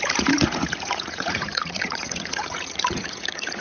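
Small spring-fed creek trickling and splashing over moss and stones, a steady stream of little irregular drips and gurgles.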